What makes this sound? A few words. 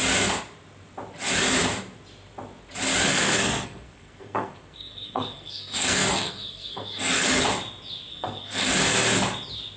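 sewing machine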